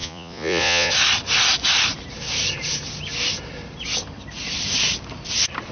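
A damp sponge scrubbed over a rough precast concrete step in repeated short strokes, about two a second. It rubs a fresh rapid-set cement patch into the pits to blend it with the surrounding concrete.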